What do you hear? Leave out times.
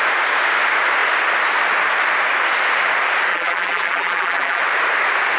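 Audience applauding.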